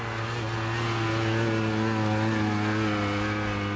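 Vintage snowmobile's two-stroke engine running at high revs, getting louder to a peak about two seconds in and then easing off, its pitch sagging slightly near the end.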